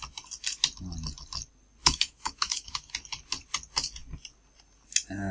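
Computer keyboard typing: a fast run of keystroke clicks, pausing briefly near the end.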